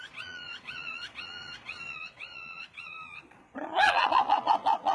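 A man imitating animal cries with his voice: six high, even whines about half a second apart, then after a brief pause a louder, fast run of short yaps, about eight a second.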